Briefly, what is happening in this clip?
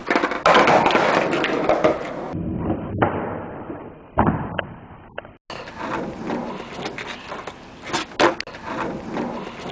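Skateboard wheels rolling on concrete, with several sharp clacks of the board hitting the ground. The sound changes abruptly a few times where short clips are cut together.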